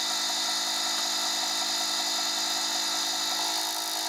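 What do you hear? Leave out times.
Milling machine spindle running with an endmill cutting aluminium soft jaws: a steady machine whine with cutting noise.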